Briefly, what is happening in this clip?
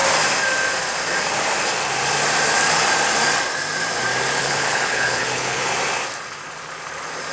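Jeep Wrangler engine revving in repeated surges under load off-road, with a rushing, crackling noise of tyres churning dirt and tree branches scraping against the body.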